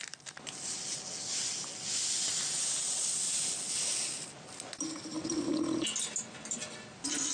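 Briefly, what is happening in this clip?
Liquid pouring, sloshing and draining inside the steel fuel tank of a Ural M63 motorcycle as it is cleaned out. It comes in several separate runs with short breaks and knocks between them.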